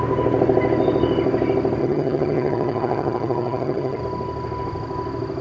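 Brill Model 75 railcar set heard from a distance, its engine running with a steady, rapidly pulsing drone. The drone slowly fades as the railcars move away.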